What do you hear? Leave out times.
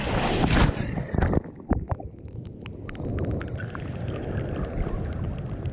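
Surf and wind buffeting the microphone.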